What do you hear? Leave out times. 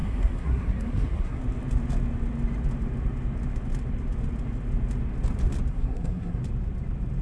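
Car driving in traffic, heard from inside the cabin: a steady low engine and road rumble, with a few light clicks.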